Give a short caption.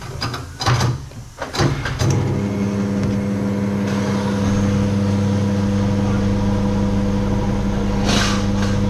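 Garage machinery running.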